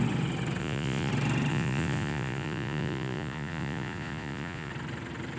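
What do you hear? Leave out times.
ACE mobile crane's diesel engine running steadily at idle while it holds a railway bogie on its hook.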